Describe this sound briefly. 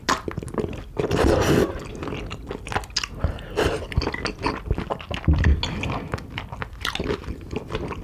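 Close-miked eating: chewing and biting into spicy stir-fried octopus, beef tripe and shrimp, a steady run of short crunchy clicks.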